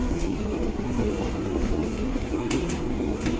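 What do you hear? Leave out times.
Steady rumble of a 1963 PaFaWag EN57 electric multiple unit running, heard from inside its passenger car, with a few light clicks now and then.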